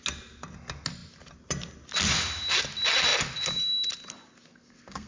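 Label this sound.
power drill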